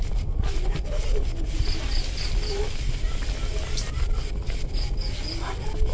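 Pot of misua noodle soup at a rolling boil, steady low bubbling. A few faint high chirps come in short runs of three or four.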